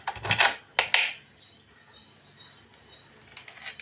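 Several sharp clicks and scrapes in the first second or so as multimeter test probes are handled against a circuit board and lifted off, followed by faint bird chirps in the background.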